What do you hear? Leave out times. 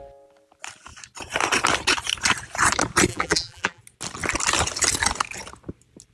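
Kitchen food-preparation handling sounds: several runs of rustling and scraping.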